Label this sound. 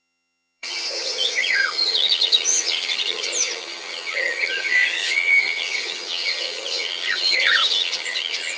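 birds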